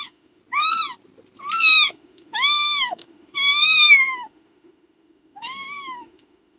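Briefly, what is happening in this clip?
A kitten mewing over and over.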